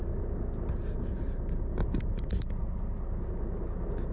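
Steady low hum of an idling truck, with a run of light scrapes and sharp clicks between about one and three seconds in.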